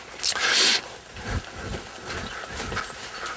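A horse blowing out a short, loud snort through its nostrils about a second in, with a softer blow just before it.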